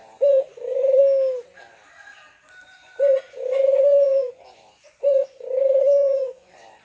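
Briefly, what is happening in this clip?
White domestic ringneck (Barbary) dove, a puter, bow-cooing over and over.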